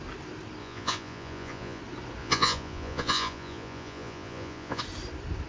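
Metal spoon scraping and clinking against a plate while scooping up rice: a few short scrapes and taps spread through, the busiest cluster about two and a half to three and a half seconds in.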